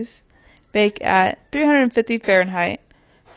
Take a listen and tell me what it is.
Speech > Solo speech
How to Bake Chocolate Chip Cookies
A fun, mouth-watering script for baking classic chocolate chip cookies. Ideal for kitchen tutorials and cooking videos. Script: "Cream butter and sugar. Add eggs and vanilla. Mix flour, baking soda, and salt separately, then combine. Stir in chocolate chips. Scoop onto trays. Bake at 350°F for 10–12 minutes. Delicious!"
BakingTips, PublicGuide, VoiceOver, SweetLife, CookiesRecipe, HowTo, HomeBaking